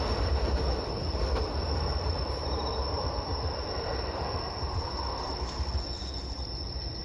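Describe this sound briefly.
A JR E233 series 3000 and E231 series 1000 electric train, coupled together, rumbling away into the distance and slowly fading.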